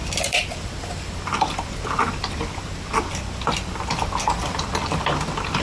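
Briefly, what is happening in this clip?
Modified Miele W1 toy washing machine on its rinse, its small drum turning with water sloshing and laundry tumbling inside. The sound is faint.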